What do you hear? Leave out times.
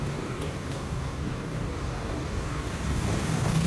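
Road traffic.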